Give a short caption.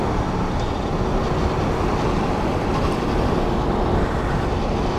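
Steady wind and road rush on the microphone of a 2022 Aprilia Tuono V4 1100 Factory at riding speed, its V4 engine on the stock exhaust barely heard beneath it.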